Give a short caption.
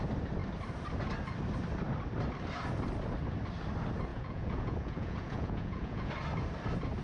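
A4 Pacific steam locomotive running, heard from the footplate: a dense roar of wheels, motion and wind with scattered rail clicks.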